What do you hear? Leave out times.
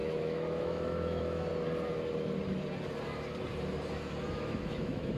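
Motorboat engine running steadily under way, a constant droning tone.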